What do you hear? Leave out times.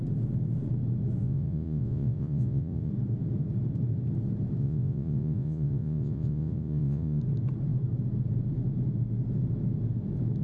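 Steady low rumble of cabin noise inside an Airbus A330 in flight: engine and airflow noise heard from a window seat, unchanging throughout.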